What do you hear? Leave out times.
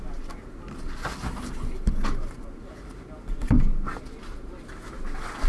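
A stack of chromium football trading cards being handled and sorted by hand: soft rustles and light clicks.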